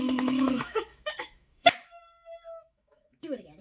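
A vocal drum roll: a held, fluttering rolled "brrr" made with the voice, which stops about a second in. A single sharp clap or slap follows near the two-second mark, then a few short, soft vocal sounds.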